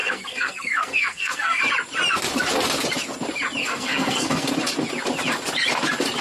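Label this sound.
chickens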